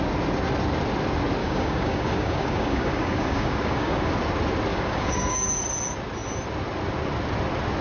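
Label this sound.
diesel locomotive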